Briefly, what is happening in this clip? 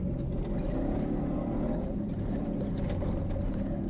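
Off-road rally pickup's engine running hard at speed, heard from inside the cabin, its pitch rising and falling with the throttle. Tyre and track noise runs underneath, with scattered knocks and rattles from the rough desert surface.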